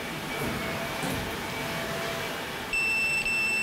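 Key fob tester's buzzer giving a steady high beep of about a second near the end, briefly broken in the middle, after a faint click. The beep signals that the tester is picking up the repaired key fob's transmission.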